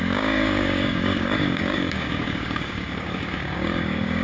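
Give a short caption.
KTM 525 quad's single-cylinder four-stroke engine revving up and falling back again and again as the rider accelerates and shifts. The chassis clatters and knocks over the bumpy dirt trail.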